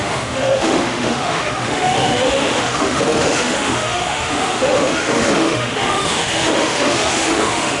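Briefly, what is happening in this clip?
Several Traxxas Slash electric RC short-course trucks racing, their motors whining and repeatedly rising and falling in pitch as they speed up and slow down, with occasional knocks.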